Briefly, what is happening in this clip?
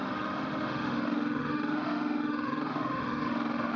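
Engine of a Bomag BW 71 E-2 walk-behind single-drum roller running steadily as the roller is driven over loose soil to compact it.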